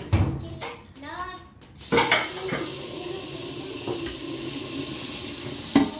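Plates and cutlery clinking, then a tap turned on about one and a half seconds in, with water running steadily into a sink and more dishes clinking, one sharp clink about five and a half seconds in.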